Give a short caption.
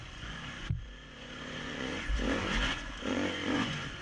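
KTM 350 four-stroke single-cylinder enduro motorcycle engine revving up and down as it is ridden hard over rough ground, with the bike's rattles and clatter throughout.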